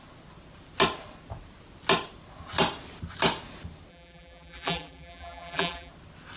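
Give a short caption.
Knife cutting through a peeled banana and clicking against a granite countertop under a paper towel: seven sharp clicks at uneven intervals, one per slice.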